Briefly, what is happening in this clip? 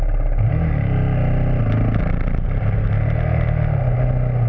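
Dirt bike engine running hard along a trail, its revs climbing and dropping again and again through two stretches of the ride, with steadier running in between. Heard close up from the bike's rear fender, under constant wind and rattle.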